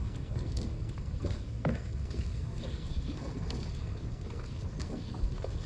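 Wind buffeting the microphone as a steady low rumble, with water lapping against a boat hull and scattered light clicks and taps.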